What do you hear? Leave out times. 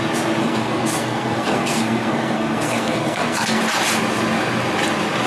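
Steady room hum with about ten sharp clicks and knocks of tableware scattered through it, the kind of clatter chopsticks make against a lacquered box.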